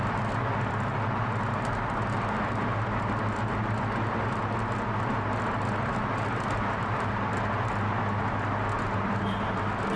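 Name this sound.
car engine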